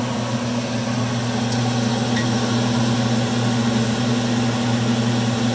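Battered cod fillets deep-frying in hot oil, a steady sizzle, over a constant low hum.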